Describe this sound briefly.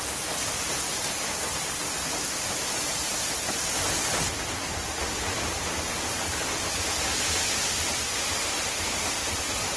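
Vegetables sizzling in hot oil in a wok, a steady hiss, with a few light clicks of a metal spatula against the pan as they are stirred.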